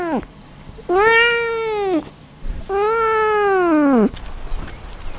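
Cat meowing: the tail of one meow, then two drawn-out meows, each rising and then falling in pitch. A few low bumps follow near the end.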